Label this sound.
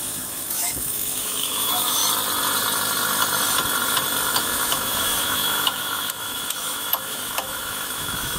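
hand tools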